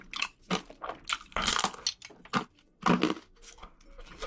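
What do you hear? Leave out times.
Close-miked chewing of mouthfuls of spicy seafood.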